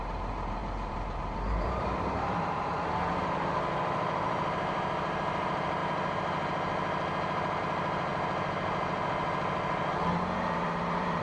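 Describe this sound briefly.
Massey Ferguson 7624's 7.4-litre AGCO Power diesel engine running.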